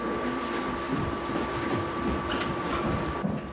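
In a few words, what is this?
footsteps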